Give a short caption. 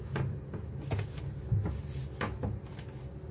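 Hands handling the stripped ends of a two-wire electrical cable on a wooden workbench: a few scattered light clicks and taps, over a low steady background hum.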